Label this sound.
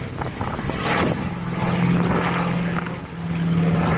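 aircraft engine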